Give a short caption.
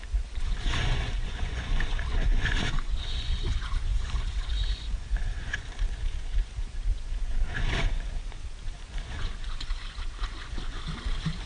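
Water splashing and sloshing at the lake's edge as a hooked rainbow trout is played and brought in, over a steady low wind rumble on the microphone.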